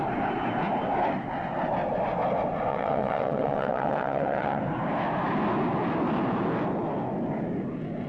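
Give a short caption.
Twin J79 jet engines of an F-4 Phantom running at high power: a loud, steady rushing roar whose pitch slowly swells and falls.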